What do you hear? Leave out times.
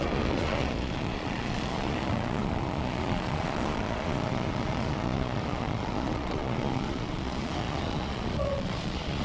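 Road traffic: cars and trucks driving through an intersection over steady road noise.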